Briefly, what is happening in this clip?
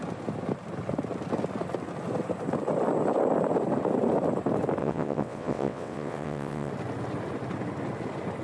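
Golf cart driving over a rough hay field.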